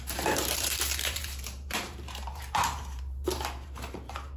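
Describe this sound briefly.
Rummaging through a cluttered drawer: packaging crinkling and small objects clicking and knocking together.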